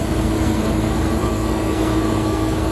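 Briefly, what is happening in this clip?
Case IH 2388 Axial Flow combine harvester running under load while cutting oilseed rape.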